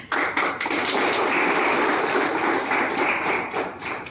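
A small group of people clapping their hands as the portrait is garlanded. The clapping starts suddenly, as a dense run of quick claps, and stops soon after four seconds.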